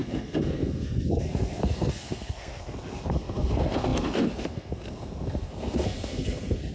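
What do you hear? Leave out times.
Wind rushing over the microphone of a camera carried downhill at speed, with the scrape and hiss of edges carving through snow, rising and falling in uneven surges.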